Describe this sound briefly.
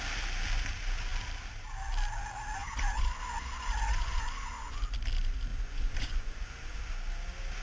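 BMW E30 318is's four-cylinder engine driven hard through a rallysprint course, with wind buffeting the microphone mounted outside the car.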